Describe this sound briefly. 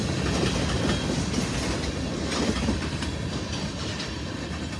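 Freight train of covered hoppers and tank cars rolling by, with rumbling and clattering wheels on rail joints that fade as the train moves away.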